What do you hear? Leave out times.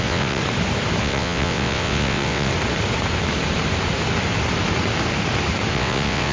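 Steady rushing of floodwater pouring across and over the edge of a road, mixed with falling rain.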